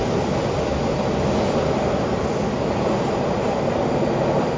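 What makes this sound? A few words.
subway train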